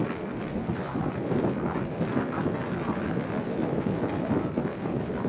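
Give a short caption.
Wind buffeting the microphone on a passenger ferry under way, over the steady rumble of the boat and water; an uneven, gusting rumble with no distinct events.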